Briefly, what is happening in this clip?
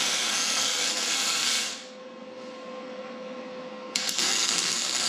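MIG welder arc welding a steel roll-cage tube with a crackling hiss.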